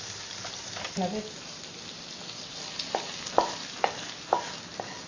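Fried chicken giblets and onion still sizzling in a hot frying pan, then a wooden spoon scraping them out of the pan into a bowl of rice, with short sharp scrapes and knocks about twice a second over the second half.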